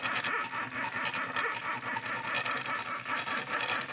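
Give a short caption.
Stepper motors of a homemade mini CNC laser engraver driving the X and Y axes while raster-engraving a photo: a steady buzzing whine that pulses rapidly, with a short click now and then.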